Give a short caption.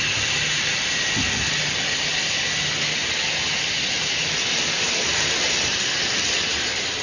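N-gauge model of a Hankyu 2800 series train running on the layout track as it pulls into the station: a steady hiss over a faint low hum.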